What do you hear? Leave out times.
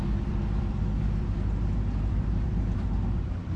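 River tour boat's engine rumbling low and steady as the boat manoeuvres in alongside the pier to dock.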